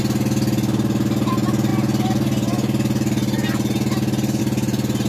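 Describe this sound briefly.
Motor outrigger boat (bangka) engine running steadily under way, a loud even drone heard from on board.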